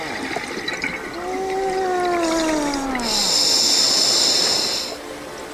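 Scuba regulator breathing underwater: an exhale with bubbling and a falling hum, then a hissing inhale from about three to five seconds in.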